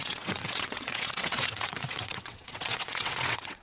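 Plastic bag of whole-leaf hops crinkling and crackling as it is handled and pulled out from among other packages in a freezer, dying down just before the end.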